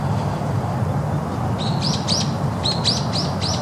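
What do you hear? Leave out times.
Small bird chirping.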